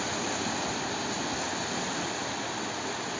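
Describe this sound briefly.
Sea waves breaking and washing up on a sandy beach, a steady rushing surf.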